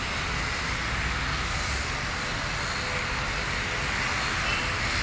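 Jet engines of a SriLankan Airlines twin-engine airliner running steadily as it taxis along the runway, an even rumble and hiss with no change in level.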